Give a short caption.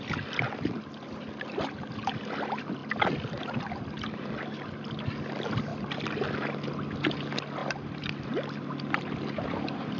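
Wooden paddle blades dipping and splashing alongside a skin-on-frame kayak, with water trickling and dripping between strokes.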